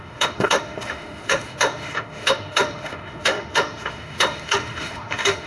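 Sharp clicks or taps in a steady rhythm, coming in quick pairs about once a second.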